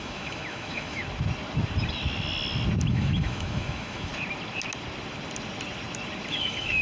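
Birds chirping in short calls over outdoor background noise, with low bumping or rustling between about one and three seconds in, and two sharp clicks about four and a half seconds in.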